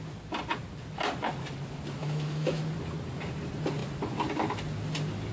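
Light, irregular clicks and ticks of a small screwdriver turning out a screen-hinge screw on an Asus X51R laptop, the sharpest about a second in, over a faint steady low hum.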